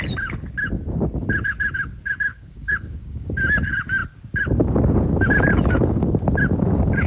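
Geese honking: many short calls in quick runs. Under them is a loud wind rumble on the microphone, which eases briefly twice around the middle.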